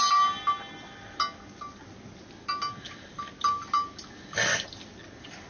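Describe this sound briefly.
Light metallic clinks, each ringing at the same pitch, repeated irregularly.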